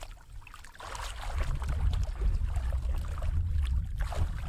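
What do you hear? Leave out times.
Shallow muddy water splashing and sloshing as a person wades and gropes through it by hand, over a steady low rumble.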